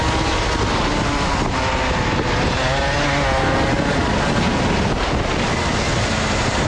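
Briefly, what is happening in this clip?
Two-stroke go-kart engine at speed, its pitch rising on the straights and dropping into corners several times over, with wind noise on the microphone.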